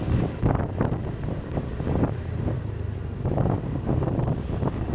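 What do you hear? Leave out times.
Wind rushing and buffeting against the microphone on a moving scooter, over the steady drone of the Kymco Xtown 300i's single-cylinder engine.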